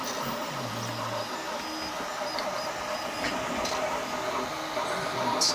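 A homebuilt Makeblock 3D printer running a print: its stepper motors whine in short held tones that jump from pitch to pitch as the print head moves, over a steady hum.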